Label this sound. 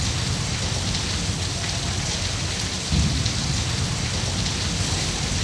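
rain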